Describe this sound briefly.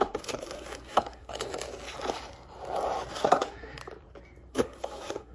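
A plastic brownie knife cutting through a pan of chewy brownies, scraping along the bottom of a metal baking pan and crackling through the sugar-dusted crust in many short, irregular strokes.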